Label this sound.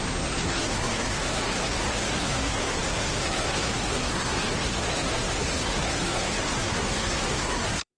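TV static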